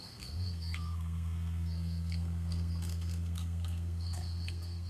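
Insects chirping in repeated trains of short high pulses. A steady low hum comes in about half a second in and is the loudest sound, with a few sharp clicks over it.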